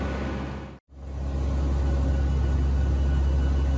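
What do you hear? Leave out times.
Steady drone of a turboprop aircraft's engines and propellers heard inside the cabin.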